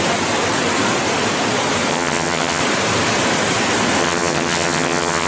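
Water pouring steadily over a low concrete weir into a river pool: a dense, even rush of white water at close range.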